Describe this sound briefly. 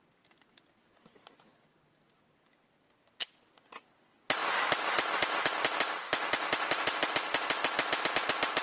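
AR-15 rifle with a lightweight bolt carrier group firing two strings of rapid semi-automatic shots.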